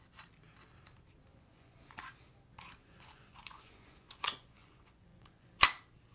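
Styrofoam packing scratching and rubbing as it is pulled off a Colt 1911 airsoft pistol. It is followed in the second half by a few sharp metallic clacks from the pistol's slide being worked, loudest about five and a half seconds in.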